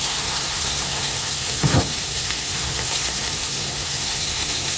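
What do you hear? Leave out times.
Diced onion and ginger sizzling in oil in a nonstick wok, a steady hiss, with a wooden spatula stirring and knocking against the pan now and then.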